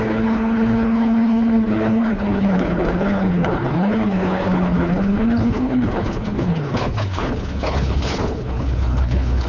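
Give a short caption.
Citroën C2 R2 rally car's four-cylinder engine heard from inside the cabin under hard acceleration. Its pitch climbs through each gear and drops at every upshift.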